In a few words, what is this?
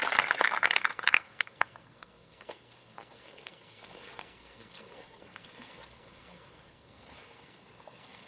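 applause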